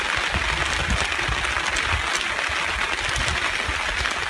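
Rainstorm ambience: an even hiss of rain, with wind gusting on the microphone as an irregular low rumble.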